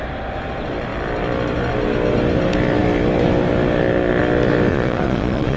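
Class 142 Pacer diesel multiple unit approaching, its underfloor diesel engine giving a steady hum that grows louder from about a second in, then eases off near the end.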